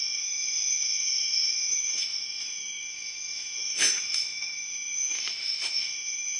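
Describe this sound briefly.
Steady chorus of night insects, several constant high-pitched tones held together. A handful of short clicks and knocks come from hands working at a wire-mesh live trap.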